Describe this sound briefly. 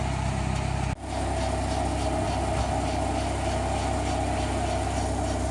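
Massey Ferguson 3660 GE tractor's engine running steadily while working a towed Volentieri-Pellenc 8050 olive harvester, with the harvester's machinery running along.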